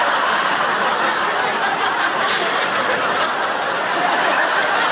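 Studio audience laughing steadily as one sustained wave of laughter.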